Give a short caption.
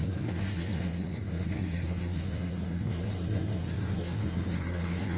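RGE-20 diesel-electric locomotive's engine running hard under load, accelerating the train on the climb.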